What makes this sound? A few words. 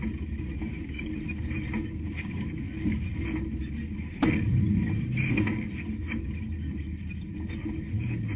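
race car engine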